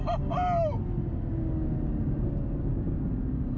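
Cabin sound of a Camaro ZL1 1LE's supercharged 6.2 L V8 with road noise, the engine note slowly sinking as the revs drop off. A man's long high whooping yell rings out over it in the first second.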